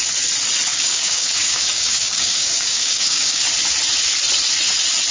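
Chicken leg pieces coated in ginger paste sizzling steadily in hot oil in a frying pan as they are turned over; the ginger paste makes the oil bubble up.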